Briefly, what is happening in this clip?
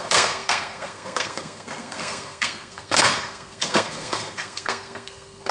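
Plastic bottom cover of an MSI GT72 gaming laptop being pried off by hand: scattered sharp clicks and snaps as its clips let go.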